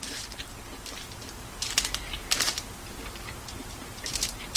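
Close-up eating sounds: chewing a mouthful of cauliflower fried rice, with clusters of short crisp wet clicks, and a plastic fork scraping through the food on aluminium foil.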